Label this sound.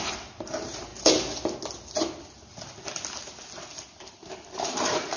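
paper wrapping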